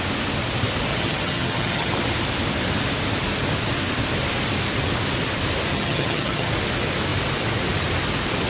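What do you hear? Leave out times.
A small waterfall pouring into a rocky stream, a steady rush of water.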